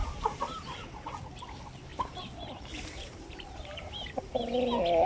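Chickens clucking with many short calls, then one bird gives a louder, drawn-out call near the end.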